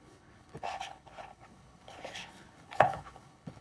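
Tarot cards being handled on a cloth-covered table: two soft sliding rustles, then one sharp tap about three seconds in.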